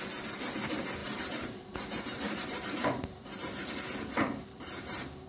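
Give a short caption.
MIG welder arc crackling and hissing as a crack in a Model T's steel frame cross member is welded.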